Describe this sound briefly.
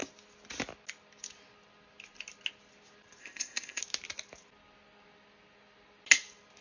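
Skincare bottles and packaging handled close to the microphone.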